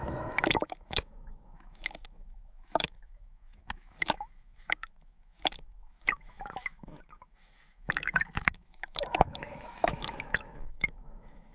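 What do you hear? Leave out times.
Underwater sound from a camera below the surface.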